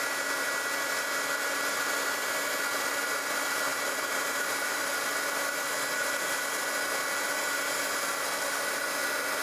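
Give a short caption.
Heat gun running steadily, a fan whine over a rush of hot air, blowing on embossing powder to melt it.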